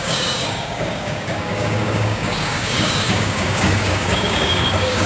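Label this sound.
background noise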